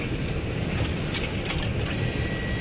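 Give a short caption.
Steady cockpit rumble and hum of an Airbus A320 on the ground.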